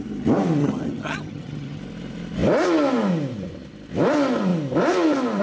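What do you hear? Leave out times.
BMW S1000RR inline-four sportbike engine idling.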